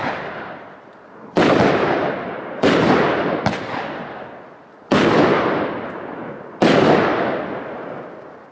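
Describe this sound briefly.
Aerial fireworks from a Brothers Pyrotechnics kit bursting overhead.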